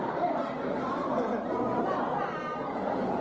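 Speech and chatter: several voices talking at once in a large, echoing hall.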